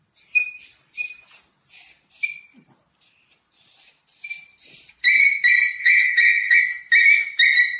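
A puppy yelping and crying in a rapid series of short, high-pitched cries, about two to three a second, while its infected bite wounds are treated. The cries grow louder from about five seconds in, and a last faint one comes near the end.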